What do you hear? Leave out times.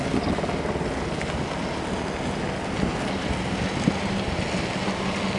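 Firefighting helicopter carrying a slung water bucket flies past overhead.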